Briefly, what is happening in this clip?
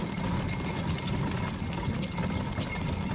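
A pair of driven horses moving over packed snow: their hooves and the vehicle they pull make a steady rough noise with scattered clicks.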